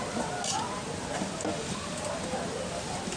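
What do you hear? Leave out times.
Scattered sharp clicks and taps of small parts being handled at the needle plate and bobbin area of a Singer portable sewing machine during cleaning.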